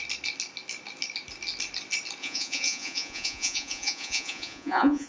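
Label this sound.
ice in glass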